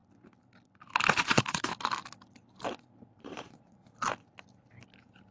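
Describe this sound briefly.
Thin, crisp vegetable crackers being bitten and chewed close to the microphone.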